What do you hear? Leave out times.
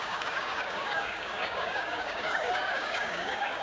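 Studio audience laughing, a steady sustained wave of laughter.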